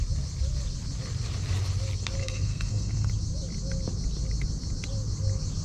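Crickets chirping in a steady, rapidly pulsing high-pitched trill, over a low steady rumble. A few short crunching clicks come a couple of seconds in, from a cat chewing dry kibble.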